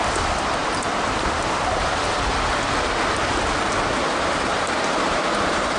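Steady city street ambience: an even, unbroken wash of traffic noise with no distinct passing vehicle.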